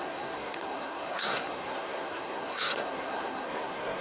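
A ferrocerium rod scraped with its steel striker three times, about a second and a half apart, each a short rasping scrape that throws sparks onto damp old man's beard lichen tinder.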